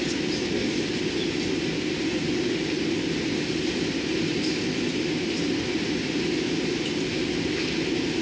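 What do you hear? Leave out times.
Steady low room noise in a quiet meeting room: an even, hum-like rumble with a fainter hiss above it, broken only by a few faint clicks.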